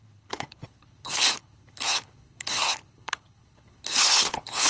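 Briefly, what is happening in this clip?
DeWalt 20V MAX cordless impact driver driving a screw into a wooden frame: three short trigger bursts.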